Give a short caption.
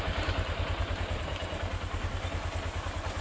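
Motorcycle engine running at low speed with an even, rapid low pulsing, along with rattling and noise from riding over a rough gravel track.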